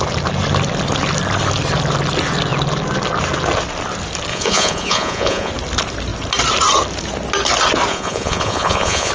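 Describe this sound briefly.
A spoon stirring and scraping chicken curry in a large aluminium pot.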